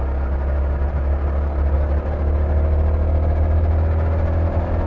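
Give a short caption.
Go-kart engine heard from the driver's seat, running hard with its pitch rising again and again as it accelerates out of corners.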